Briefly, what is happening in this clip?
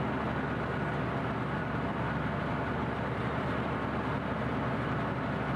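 Komatsu bulldozer's diesel engine running steadily while its blade pushes soil, heard close up from the operator's seat.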